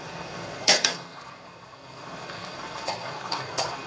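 Chicken biryani boiling in a large aluminium pot, a steady bubbling, as the rice cooks before dum. About a second in, a metal spoon clinks twice against the pot, with a few lighter clinks near the end.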